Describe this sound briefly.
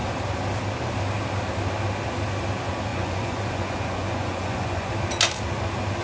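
Kitchen range hood fan running steadily, with a few light clinks of utensils and cookware.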